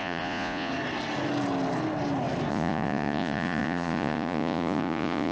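A pack of dirt-track stock cars racing through a turn, their engines running loud, the pitch rising and falling as the drivers lift and get back on the throttle.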